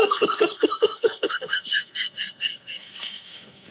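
A man's fit of helpless, stifled laughter: quick rhythmic ha-ha pulses, about six a second, that fade about halfway through into higher squeaky wheezes, then a breathy gasp.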